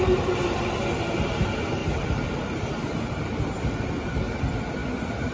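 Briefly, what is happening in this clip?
Tokyu Den-en-toshi Line electric commuter train pulling into the platform and braking.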